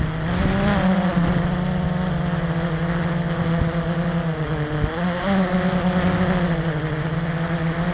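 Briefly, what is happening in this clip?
E-flite 350QX quadcopter's four brushless motors and propellers whirring, heard from the camera on board, their pitch wavering up and down as the throttle changes.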